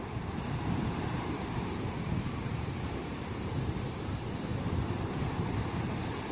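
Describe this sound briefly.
Sea surf on a sandy beach: small waves breaking and washing up the shore in a steady, continuous rush.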